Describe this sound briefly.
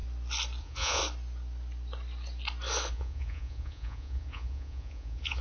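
Instant cup-ramen noodles being slurped close to the microphone: about half a dozen short slurps with pauses between them.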